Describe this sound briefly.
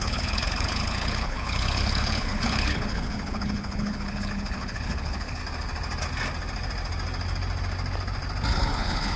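HMT 4522 tractor's diesel engine idling steadily.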